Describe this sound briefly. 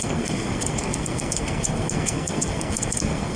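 Grooming scissors snipping through a dog's thick coat: faint, irregular quick snips, some in short runs.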